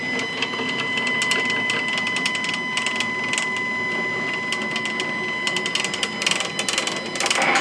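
Stepcraft 840 CNC gantry travelling along its lead screw under stepper-motor drive: a steady high whine with dense rattling clicks, which stops abruptly near the end. It runs rough, a sound the owner judges not good for the machine.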